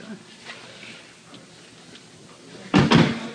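Two sharp thunks in quick succession, a little over two and a half seconds in, from a Tesla Model S's folding rear seatbacks being pushed home into their latches, with faint small clicks before them.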